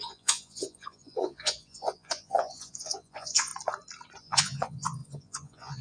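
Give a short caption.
Close-up chewing of rice and curry eaten by hand, with irregular wet mouth clicks and smacks.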